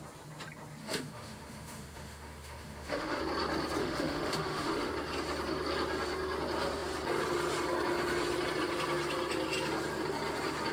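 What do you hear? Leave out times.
Machinery running with a steady hum and a scraping, grinding rumble.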